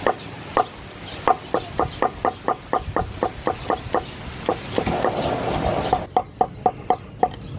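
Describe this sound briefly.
Cleaver chopping green onions on a wooden cutting board.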